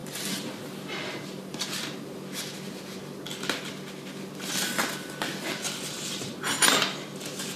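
A table knife cutting and scraping against a plate in a string of irregular short strokes, the strongest about six and a half seconds in.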